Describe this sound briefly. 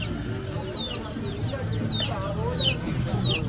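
Caged poultry peeping.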